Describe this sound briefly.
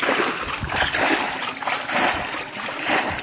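Shallow muddy water splashing and sloshing in a run of irregular bursts as it is scooped by hand and with a metal bowl.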